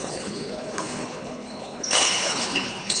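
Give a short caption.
A badminton doubles rally in a large echoing hall: irregular sharp racket strikes on the shuttlecock and quick footwork on the court. Indistinct voices are heard in the background.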